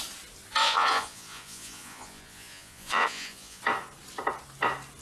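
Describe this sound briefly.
Chef's knife slicing through watermelon rind and flesh on a wooden cutting board.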